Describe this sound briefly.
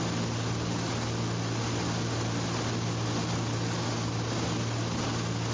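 Cabin drone of a Cessna T303 Crusader's twin piston engines and propellers in cruise, heard from inside the cockpit: a steady, loud low hum with rushing air noise over it.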